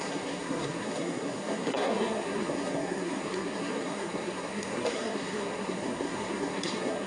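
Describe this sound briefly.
Steady murmur of a busy playing hall, broken by about six sharp clicks and knocks at irregular spacing: chess pieces set down on a wooden board and chess clock buttons pressed as moves are made.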